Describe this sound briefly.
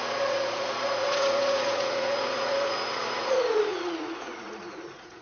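Bissell upright vacuum cleaner running steadily.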